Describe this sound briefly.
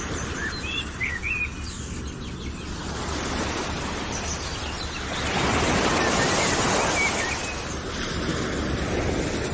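Nature ambience used as a background track.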